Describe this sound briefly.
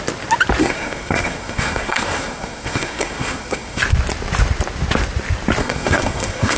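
Footsteps of a hiker walking at a steady pace on a wet, muddy dirt trail, faint and irregular.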